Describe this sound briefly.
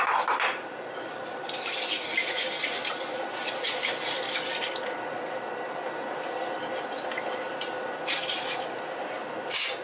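Aerosol canola oil cooking spray hissing.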